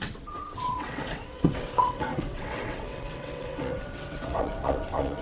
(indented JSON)
{
  "title": "La Friche - Bureau / Tentative - La Friche Tentative / Orgeval, Reims",
  "date": "2012-05-18 12:06:00",
  "description": "Entrée dans le bureau",
  "latitude": "49.28",
  "longitude": "4.02",
  "altitude": "82",
  "timezone": "Europe/Paris"
}